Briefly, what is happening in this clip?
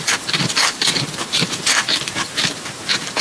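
Plastic Lego bricks clicking and snapping as they are picked up and pressed together by hand, in many small irregular clicks.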